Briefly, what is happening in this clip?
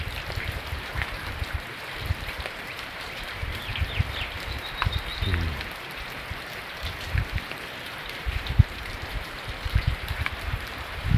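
Rain falling steadily, with a continuous hiss and scattered patter of drops.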